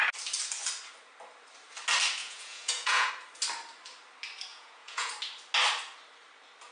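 Clinks and knocks of kitchenware as chopped onion is spread by hand into a glass baking dish of tomato pieces, with a wooden cutting board alongside. About half a dozen sharp knocks come at irregular intervals.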